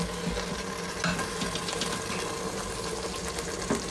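Chopped onions sizzling in butter and olive oil in an Instant Pot on sauté: a steady crackling hiss. There is one sharp knock about a second in and a smaller one near the end.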